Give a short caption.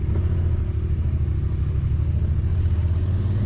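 Off-road vehicle's engine running at low trail speed, a steady low drone that rises and falls gently with the throttle.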